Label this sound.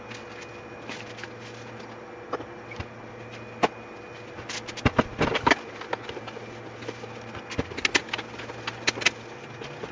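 wiping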